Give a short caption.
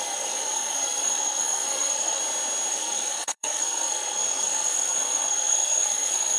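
Kingtech K140F kerosene-fuelled model jet turbine running on a test bench.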